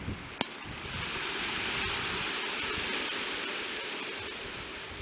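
A rushing outdoor noise that swells over a couple of seconds and then slowly fades, with a single sharp click about half a second in.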